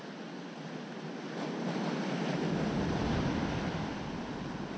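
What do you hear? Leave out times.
Ocean surf breaking and washing up the beach close by, with wind buffeting the microphone. It swells louder.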